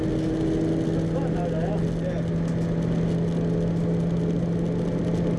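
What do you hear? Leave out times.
Track car's engine heard from inside the stripped cabin, driven hard and held at high revs for long stretches.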